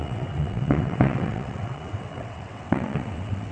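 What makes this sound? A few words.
fireworks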